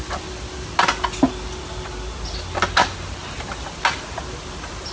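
A few light, irregular knocks and clicks of kitchen items being picked up and set down on a table.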